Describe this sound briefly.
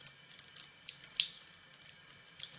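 Water dripping from a leaking tap.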